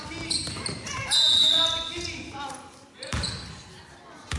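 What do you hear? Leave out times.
Basketball game in a large gym: the ball bouncing on the hardwood floor with sharp knocks throughout, under a steady mix of players' and spectators' voices and shouts.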